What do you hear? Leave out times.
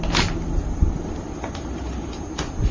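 Light handling noise from a smartphone held and pressed in the hands: a few scattered sharp clicks and taps over low room noise.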